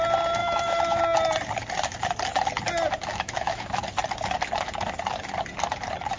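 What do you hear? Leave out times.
Shod hooves of a column of Household Cavalry black horses clip-clopping at a walk on a tarmac road, many overlapping hoof strikes.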